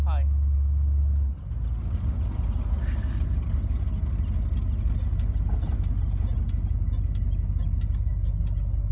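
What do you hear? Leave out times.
A 1972 Dodge Charger's engine running loud while cruising, heard from inside the cabin.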